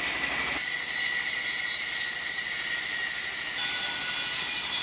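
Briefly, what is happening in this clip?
Sawmill saw and machinery running steadily with a high, even whine. The sound changes abruptly several times.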